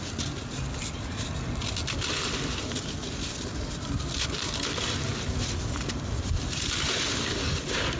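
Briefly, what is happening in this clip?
A block of dry red dirt crushed and crumbled between the fingers into a terracotta clay pot: continuous gritty crunching with many fine crackles as the packed grains break apart and fall.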